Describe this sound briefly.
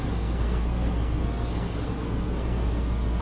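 Steady low buzzing hum of a gold T-shaped vibrating facial bar held against the forehead, with a few faint ticks.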